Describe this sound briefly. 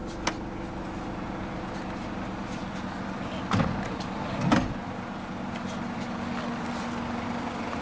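Toyota 1KZ-TE 3.0 L turbo-diesel idling steadily, heard from inside the cabin, with a few knocks and thumps.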